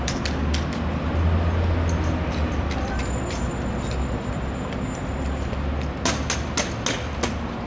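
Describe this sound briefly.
Sharp clicks and slaps of an honour guard's rifle drill and boot heels striking stone paving, coming in several short clusters of quick strokes. They sound over a steady low rumble of city traffic.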